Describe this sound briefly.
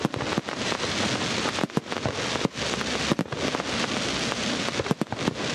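Fireworks display going off densely: a continuous wash of crackling and popping.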